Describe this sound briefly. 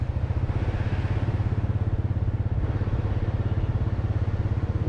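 Motorbike engine running steadily while riding, a low pulsing drone.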